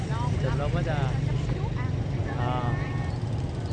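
Busy street-market ambience: several short voice calls and snatches of talk over a steady low rumble of passing motorbike traffic.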